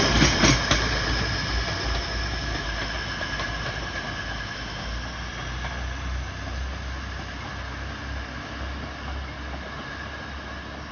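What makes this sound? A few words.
train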